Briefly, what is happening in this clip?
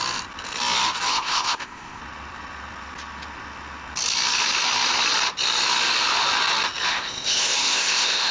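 A wood lathe turning tool cutting into a spinning wood cylinder, with a rough hiss as shavings peel off. It comes in several long cuts broken by short pauses, where the tool is lifted and only the lathe's low hum remains.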